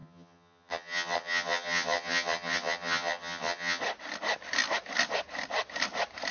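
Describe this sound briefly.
Hand saw cutting across a wooden board in quick, even strokes.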